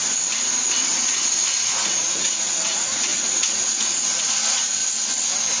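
Electric bench grinder running steadily while a tool bit is ground on its wheel, a constant high-pitched hiss.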